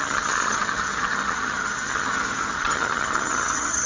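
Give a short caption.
Go-kart running at racing speed, its motor droning steadily.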